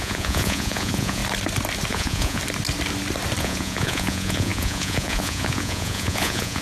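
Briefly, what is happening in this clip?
Footsteps of several people in flip-flops and sandals slapping and scuffing on a flagstone path, an irregular patter of clicks over a faint steady hum.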